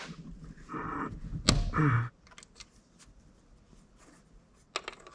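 A few scattered clicks and knocks, the loudest a sharp click about one and a half seconds in, then near quiet and a short run of faint clicks near the end.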